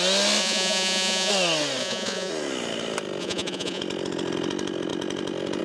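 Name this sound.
chainsaw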